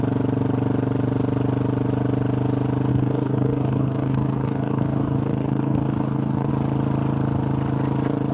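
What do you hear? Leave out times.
2021 Husqvarna 701 Supermoto's single-cylinder engine, breathing through a Wings aftermarket exhaust with a large dB killer, running steadily at a cruising pace on a dirt road.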